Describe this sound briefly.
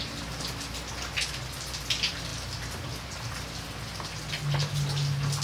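Steady rain falling on wet brick paving, many separate drops tapping and splashing over a constant hiss.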